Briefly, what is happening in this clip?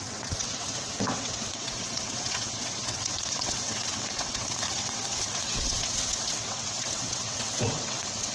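Chopped spinach with garlic and beaten egg frying in oil in a pan: a steady sizzling hiss full of small crackles. A wooden spoon stirs it, knocking against the pan a few times.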